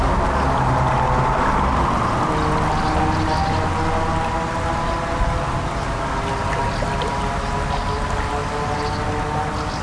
Via Rhôna sous le pont du Lit du Roi. Quelques bruissements des eaux du Rhône et les hirondelles en chasse.
France métropolitaine, France, July 2021